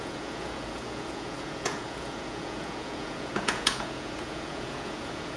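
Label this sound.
screws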